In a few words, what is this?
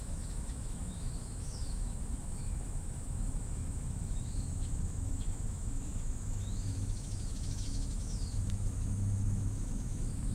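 birds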